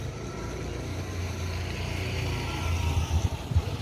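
An engine running steadily with a low rumble, with wind buffeting the microphone near the end.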